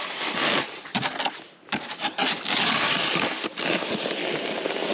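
A snow shovel scraping and pushing snow across lake ice, with a few sharp knocks, then boots crunching through the snow.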